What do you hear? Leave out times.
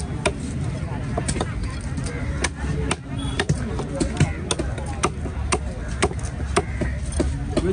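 Large fish-cutting knife chopping diamond trevally into chunks on a wooden chopping block.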